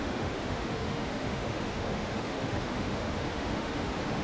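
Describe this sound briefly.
A steady rushing noise throughout.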